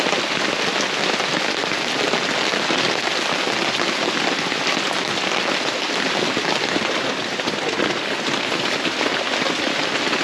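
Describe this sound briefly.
Heavy rain and hail falling, a dense steady patter of countless small impacts.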